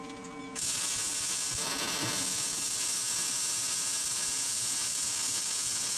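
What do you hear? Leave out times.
Electric arc welding on the steel beam.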